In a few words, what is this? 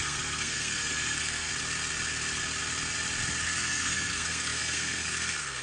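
motorized bicycle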